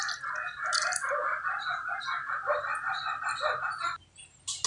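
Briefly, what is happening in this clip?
First-press coconut milk poured from a plastic container into a pot of sautéed breadfruit, trickling and dripping.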